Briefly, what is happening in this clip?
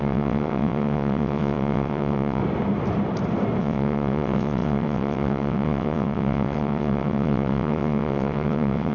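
Cabin noise of an E5 series Shinkansen running at speed through a tunnel, heard from a window seat. It is a loud, steady rumble that never lets up, with a low hum in it.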